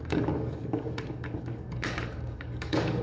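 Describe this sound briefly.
Handling noise of a trouble light's plastic bulb socket and flat white cord being picked up and dragged across a wooden workbench: scattered light clicks and knocks.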